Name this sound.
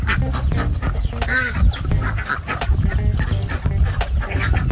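duck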